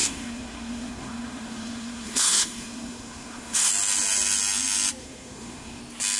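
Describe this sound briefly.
Automatic air-damper frame welding machine running its cycle.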